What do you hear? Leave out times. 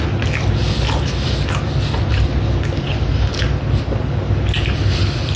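A person chewing a mouthful of a McDonald's chicken Big Mac close to the microphone.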